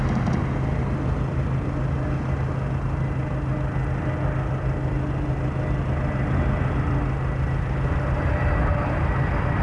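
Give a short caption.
Airbus A320neo on final approach to land.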